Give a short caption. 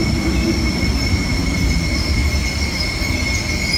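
MTR East Rail Line MLR electric train running along the platform with a low rumble and a steady high-pitched squeal.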